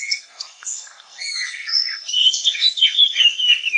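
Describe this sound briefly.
Puff-throated babblers calling.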